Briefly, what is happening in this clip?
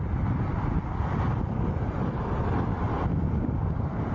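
Jet engines of a twin-engine airliner climbing away after takeoff, a continuous rumble, mixed with gusting wind buffeting the microphone.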